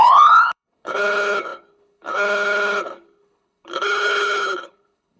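A police siren gives one short rising whoop, then a horn sounds three long, steady blasts with short gaps between them.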